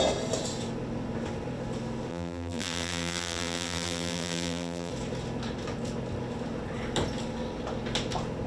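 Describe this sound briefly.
Paper and plastic food wrapping rustled and crinkled open on a kitchen counter.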